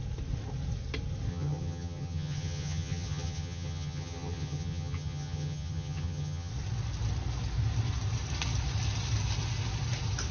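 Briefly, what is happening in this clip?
Food frying in a cast-iron skillet as it is stirred with a wooden spatula.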